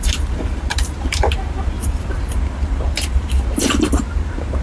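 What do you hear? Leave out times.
Close-up mouth sounds of biting and chewing soft cream-filled sponge cake roll: scattered wet clicks and smacks, with occasional taps of a plastic food tray, over a steady low hum.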